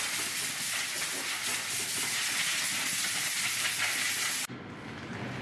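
Compressed air hissing hard and steadily from a blow gun as it cleans a dust collector's filter and bag, cutting off suddenly about four and a half seconds in.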